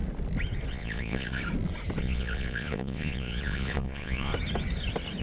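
Wind and water noise on a kayak while a hooked fish is fought on a bent rod, with a run of short high squeaks and a few clicks throughout.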